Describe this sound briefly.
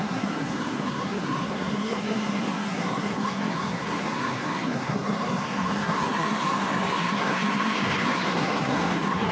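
Two-wheel power tiller's single-cylinder diesel engine running steadily under load as it pulls a rotavator through the soil.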